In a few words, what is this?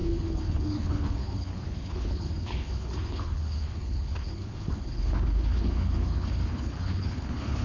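cricket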